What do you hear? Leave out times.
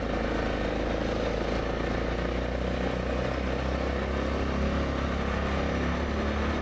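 ATV engine running steadily while being ridden.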